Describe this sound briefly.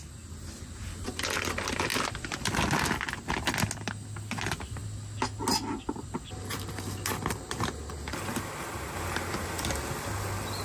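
Camp gear being handled: a run of clinks and knocks.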